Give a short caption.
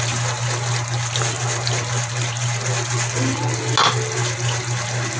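Tomato sauce simmering in a pan as cream is poured in and stirred with a wooden spatula, over a steady low hum.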